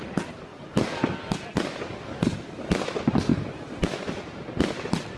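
Fireworks going off all around: sharp bangs and cracks at irregular intervals, roughly two or three a second.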